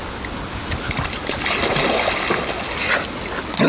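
Dogs splashing as they wade and swim in shallow pond water, with one loud, short sound just before the end, most likely a single dog bark.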